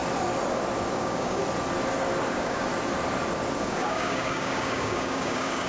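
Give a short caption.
Steady mechanical drone of industrial machinery under power, with several steady hum tones over a rumble.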